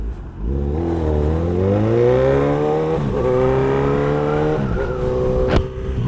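Motorcycle engine accelerating through the gears. The revs climb, drop at an upshift about three seconds in, climb again and dip at another shift near five seconds, then hold steady. A sharp click comes near the end.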